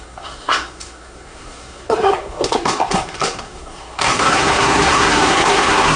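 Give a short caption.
A few plastic knocks and clatters as the food processor's feed tube and lid are handled.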